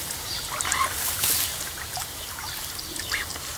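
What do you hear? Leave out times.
Eurasian beavers grooming their fur inside the lodge: faint rustling and scratching in fur and bedding, with a few short, faint calls.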